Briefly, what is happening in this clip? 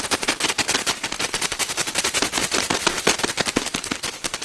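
Dense, rapid, irregular clicking that runs without a break, laid over insect footage as an insect sound.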